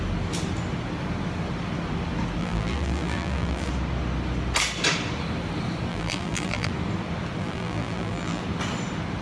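Steel tape measure being handled: one sharp snap about halfway through, a second softer one right after it, then a quick run of lighter clicks, over a steady low background rumble.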